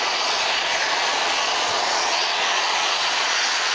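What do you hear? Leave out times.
LNER A3 steam locomotive Flying Scotsman blowing steam from its open cylinder drain cocks: a loud, steady hiss.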